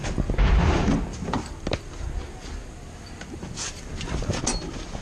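Irregular knocks and clicks from footsteps and a handheld camera being moved about, with a heavier thump about half a second in.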